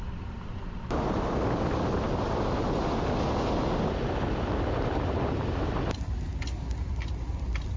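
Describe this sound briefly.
Pickup truck driving on a gravel road: loud road and wind rush, with wind buffeting a microphone mounted outside the truck.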